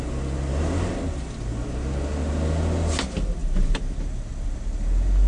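INEOS Grenadier's turbocharged BMW inline-six running at low revs, its engine speed rising and falling a little, with two light knocks around the middle.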